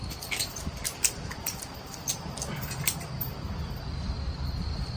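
Scattered light scrapes and knocks of loose soil being worked by hand into the hole around a wooden utility pole, about one every half second. A faint, steady, high thin whine runs underneath.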